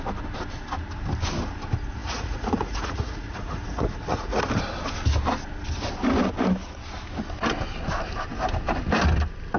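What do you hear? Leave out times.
Hands working in a stripped car footwell: an irregular run of clicks, knocks and rattles as plastic interior trim and hand tools are handled, with a few louder knocks.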